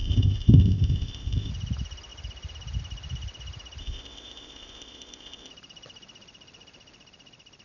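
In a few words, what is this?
squirrel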